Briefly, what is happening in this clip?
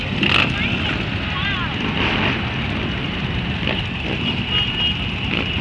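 A large pack of motorcycles idling together in a steady low rumble.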